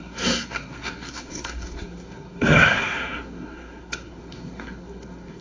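A person eating from a plate: light fork clicks and scrapes, with two short breathy noises, the second and louder one just before halfway.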